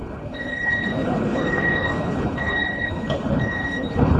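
Munich U-Bahn train at the platform sounding its door-closing warning: a high beep repeated four times, about once a second, over the station's rumble. A thump follows just after four seconds, fitting the doors shutting.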